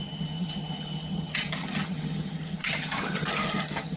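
A 3 kHz test tone plays faintly from a calibration tape in a Sony TC-K611S cassette deck and stops with a click about one and a half seconds in. A second or so later comes a quick run of clicks and rattles as the deck's cassette door mechanism opens.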